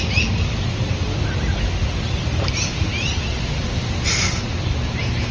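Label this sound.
gosling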